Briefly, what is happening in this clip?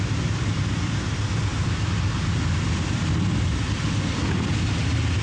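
Diesel-electric freight locomotives, an EMD SD70ACe leading a GE AC44C6M, working under power as a loaded train pulls out and approaches.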